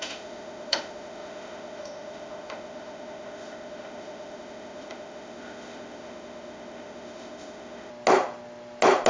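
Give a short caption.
Small metal clicks of a pistol's trigger bar and pivot pin being fitted into the trigger on a bench block.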